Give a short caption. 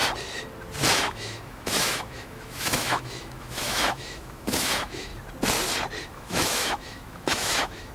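Wim Hof method power breathing: a person taking rapid, deep breaths in and out in a quick, even rhythm, part of a round of 50 breaths before a breath hold.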